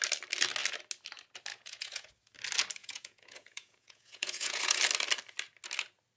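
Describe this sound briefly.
Metallic anti-static plastic bag crinkling and rustling as it is handled and pulled off a motherboard.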